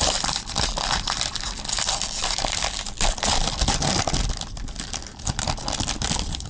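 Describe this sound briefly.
Plastic wrapper of a 2020 Bowman Draft baseball card pack being torn open and crumpled by hand.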